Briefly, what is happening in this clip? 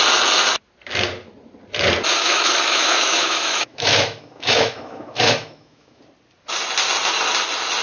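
Electric arc welding crackling and hissing steadily, in three runs that start and stop abruptly, with a few short sharp sounds between them.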